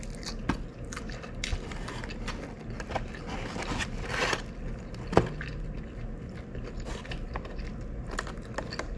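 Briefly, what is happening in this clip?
Close-up biting and chewing of crispy fried chicken.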